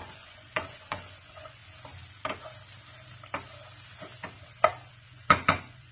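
Vegetables and sweet corn frying in oil in a non-stick pan, stirred with a wooden spatula: a steady sizzle with irregular knocks of the spatula against the pan, the loudest three coming close together near the end.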